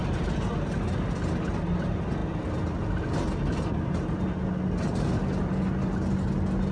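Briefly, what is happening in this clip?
Steady engine hum and road noise heard from inside a moving vehicle, with a low steady drone and a few brief hisses.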